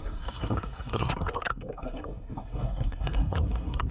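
Sea water sloshing and gurgling around a camera just under the surface beside a boat, with irregular sharp splashes and clicks. A heavy low rumble of water moving against the camera grows louder about three seconds in, as the camera comes up level with the waterline.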